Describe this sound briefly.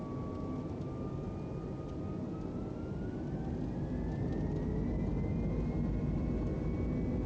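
Airbus A320 jet engines and cabin noise: a steady rumble with a constant hum.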